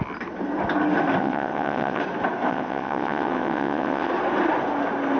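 1:16-scale model of a Sydney O-Class tram running along its track: a steady rumble of wheels on the rails with scattered clicks and a low wavering hum, getting louder about a second in.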